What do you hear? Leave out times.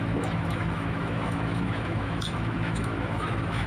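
Close-up eating sounds: chewing and lip smacks while roast chicken and rice are eaten by hand, with scattered short clicks spread through, over a steady low hum.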